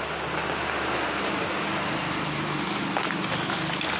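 Footsteps pushing through tall grass and weeds, with a few sharper rustles about three and four seconds in, over the steady high chirring of crickets.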